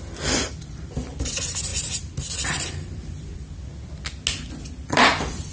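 Blending-pen tip rubbing over watercolour paper in a few short scratchy strokes, then two small clicks and one sharp click about four and a half seconds in.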